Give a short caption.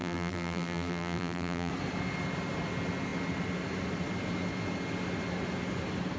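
Vögele Super 1800-2 crawler asphalt paver's diesel engine running steadily at rest, a deep hum with a thin high whine over it.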